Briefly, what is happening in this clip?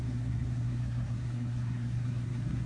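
Steady low machine hum, like a motor running, with slight swells in level.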